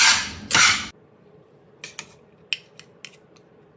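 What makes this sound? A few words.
spatula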